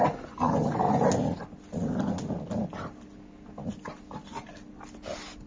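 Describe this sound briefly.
American Staffordshire terrier making play-growls at a Kuvasz puppy as they wrestle, in short grumbling bouts.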